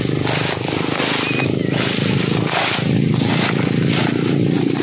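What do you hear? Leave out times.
Tall grass rustling and brushing against the phone as it is pushed through bank vegetation, in many short crackles over a steady low rumble.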